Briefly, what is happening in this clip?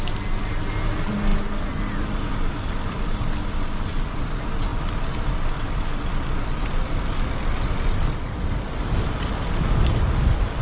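Wind buffeting the microphone of a moving bicycle, a deep fluctuating rush with a few faint clicks scattered through it.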